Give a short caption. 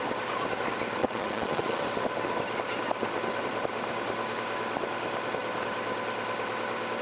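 Boat engine running, sped up with the fast-forwarded recording into a steady high whine with many short clicks.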